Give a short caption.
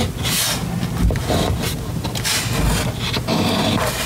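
A large metal coin scraping the scratch-off coating of a lottery ticket: faint, irregular rasping strokes.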